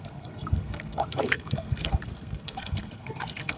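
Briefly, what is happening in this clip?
Sea water lapping and sloshing against a small outrigger boat, with scattered light knocks and splashes as a fishing handline is hauled in by hand.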